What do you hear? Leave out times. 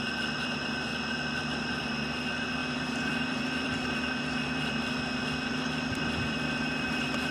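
Electric cooling fan driven by a homemade 555-timer PWM controller, running steadily with a high whine over a low hum.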